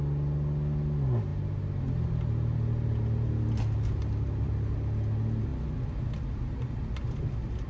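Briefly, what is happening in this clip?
Catless, straight-piped exhaust of a 2015 Ford Taurus Limited droning while driving.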